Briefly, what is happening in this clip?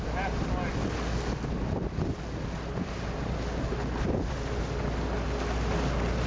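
Wind buffeting the microphone over the slap and splash of choppy water.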